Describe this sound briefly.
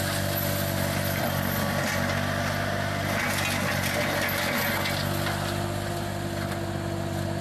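Green Climber LV600 remote-controlled slope mower's Kohler engine running steadily under load while its mulching head shreds heavy brush.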